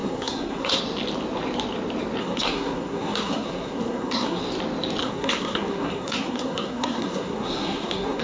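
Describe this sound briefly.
Eating sounds: chewing and biting on pieces of boiled black H'Mong chicken.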